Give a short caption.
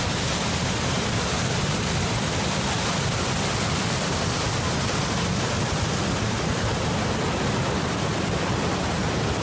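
River water rushing over rock slabs in rapids and small cascades.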